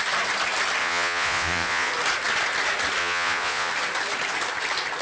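Crowd applauding, many people clapping steadily.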